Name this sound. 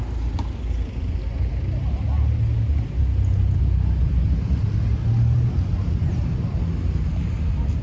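street ambience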